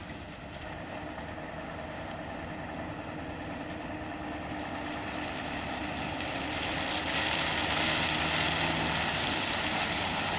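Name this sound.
dump truck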